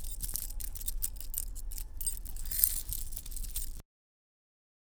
Soundscapes > Other
chain rustling in my hand to imitate keys
chain, jewlery, keyring, keys